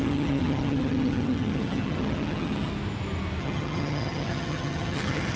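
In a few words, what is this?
forage harvester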